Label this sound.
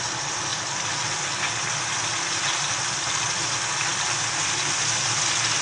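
frying food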